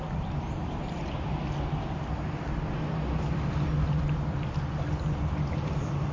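Water gurgling and lapping around a kayak on a river, over a steady low rumble.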